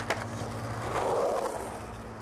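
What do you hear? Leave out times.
Skateboard wheels rolling and scraping on a concrete ditch, over a steady low hum.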